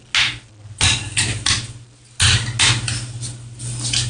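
Irregular light taps, clicks and scuffs, about eight in all, the loudest a knock about two and a half seconds in, over a low steady hum.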